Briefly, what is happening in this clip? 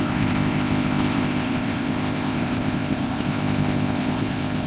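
Band sawmill running steadily, its blade cutting lengthwise through a large log over the drone of the machine's drive.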